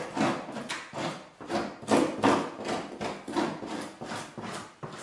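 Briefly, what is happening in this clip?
Knife blade scraping the surface of white birch bark in quick, steady strokes, taking off moss and loose flakes of bark.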